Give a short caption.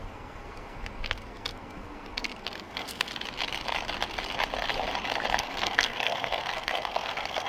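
Stainless steel hand coffee grinder crushing coffee beans.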